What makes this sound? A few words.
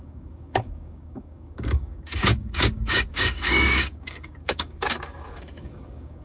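cordless drill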